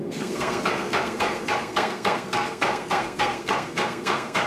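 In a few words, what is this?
power hammer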